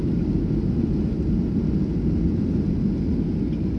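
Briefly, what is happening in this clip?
Loud, steady low rumble in the cabin of a Boeing 737-400 rolling out on the runway just after touchdown: engine noise and wheel rumble as the jet decelerates with its ground spoilers up.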